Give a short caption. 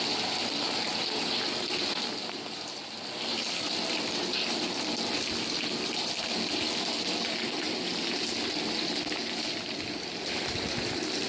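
Steady rain with rainwater running over a waterlogged yard, an even watery hiss.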